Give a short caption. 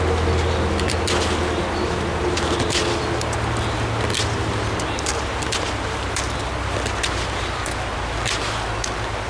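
Flat-ground carbon-steel knife (TLIM C578) whittling a small stick.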